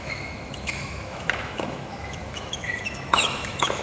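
Badminton rally: a string of sharp racket smacks on the shuttlecock, about five in a few seconds, the loudest a little over three seconds in, with short squeaks of court shoes on the floor between the hits.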